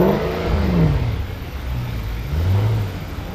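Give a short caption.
Several Mercedes-AMG V8 cars revving their engines in turn.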